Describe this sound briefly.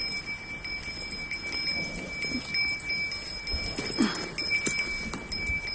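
A small metal bell jingling and ringing steadily.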